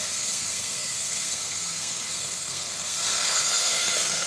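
Water pouring steadily into a steel pot of sugar, an even rushing hiss that gets a little louder near the end.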